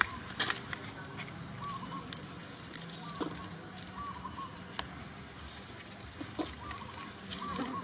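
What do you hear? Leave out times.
Dry leaves crackling and rustling as macaques shift and handle them.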